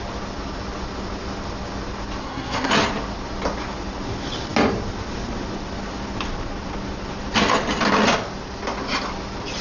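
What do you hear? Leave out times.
Metal clinks and knocks as raw pork belly is pushed onto a long steel roasting spit over a stainless-steel sink, about seven of them spread out.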